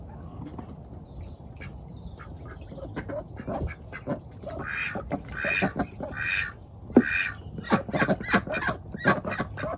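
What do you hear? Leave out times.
Indian Runner ducks quacking.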